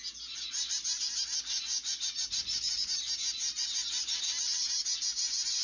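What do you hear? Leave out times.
Fledgling songbirds giving rapid, high-pitched begging calls nonstop while being syringe-fed.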